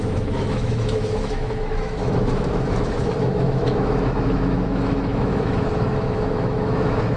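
Interior of a moving route bus: the diesel engine hums steadily under road and tyre noise, heard from inside the passenger cabin.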